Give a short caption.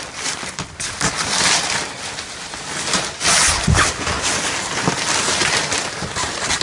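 Pop-up play tent's nylon fabric rustling and flapping as it is unfolded and set up, with a handful of sharp taps and knocks along the way.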